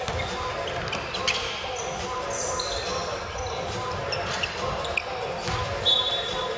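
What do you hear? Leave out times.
A basketball bouncing on a hardwood gym floor during a game, with players' voices calling out. Everything echoes in a large gymnasium.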